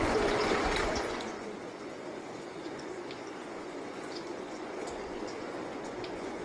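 Hot-spring water running from a wooden spout into an outdoor bath. The sound fades after about a second and a half to a faint hiss with a few small drips.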